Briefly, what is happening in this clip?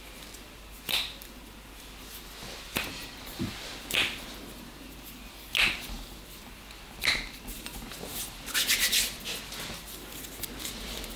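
Sharp snapping sounds from an Indian head massage.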